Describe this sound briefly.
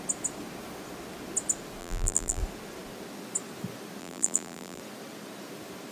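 Steady outdoor hiss of the flowing river.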